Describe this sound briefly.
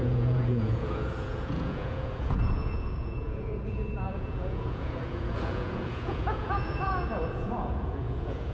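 Ambient din of a large indoor public hall.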